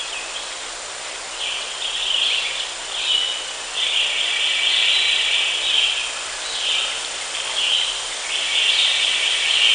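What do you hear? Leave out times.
Woodland ambience.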